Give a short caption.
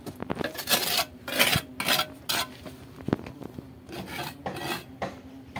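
Metal hand trowel scraping and tapping wet cement into place on a concrete wall around a pipe.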